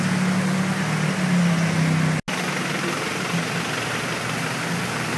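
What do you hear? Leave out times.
2008 Toyota Yaris's 1.5-litre four-cylinder VVT-i engine idling steadily, a low even hum with a slight waver.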